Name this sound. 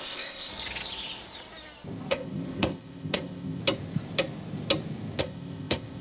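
clock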